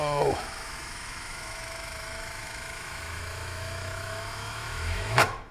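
Euler's disk whirring on its mirror base as its spin dies away, the low whir growing louder until the disk comes to rest with a sudden sharp clack about five seconds in.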